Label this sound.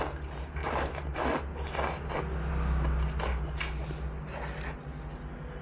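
eating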